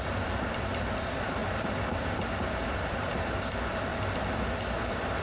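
Mechanical pencil lead scratching on paper in short, quick strokes, about half a dozen of them, over a steady low background hum.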